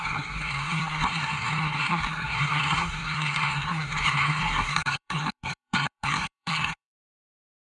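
Car driving on a highway in heavy rain, heard from inside the cabin: steady road and rain noise with a low drone and light ticks about once a second. Near the end the sound breaks into a quick run of short chops and then cuts off.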